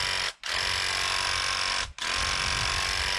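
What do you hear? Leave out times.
Handheld electric paint sprayer running in trigger-pulled bursts while spraying paint.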